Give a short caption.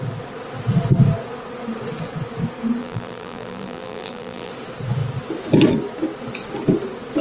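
Honeybees buzzing steadily around an open hive, with short wooden knocks and scrapes as frames are lifted and handled.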